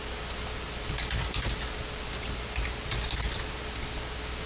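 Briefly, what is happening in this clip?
Computer keyboard keystrokes in scattered short runs of clicks, over a steady faint hum.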